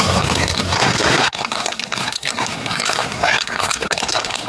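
Aluminium foil takeaway trays being handled and their lids crimped down by hand: irregular crinkling and crackling of thin foil.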